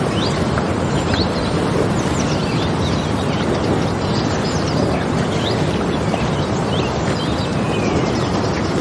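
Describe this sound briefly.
Outdoor ambience: a steady background noise with many birds chirping in short, scattered calls.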